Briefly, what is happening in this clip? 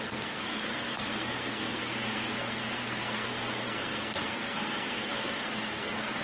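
Steady low hum and hiss of a computer and room, with a few scattered sharp clicks of computer keys or mouse.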